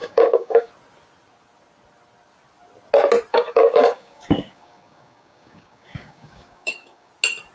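Light clinks and knocks of a glass and a metal spoon being handled on a countertop, in two short clusters about three seconds apart. Two faint ringing taps near the end come from a spoon going into a ceramic cup.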